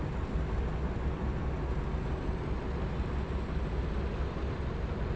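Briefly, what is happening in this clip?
Steady low drone of a harbour tug's diesel engine working under load while it tows a container ship off the berth, with a faint steady hum over it.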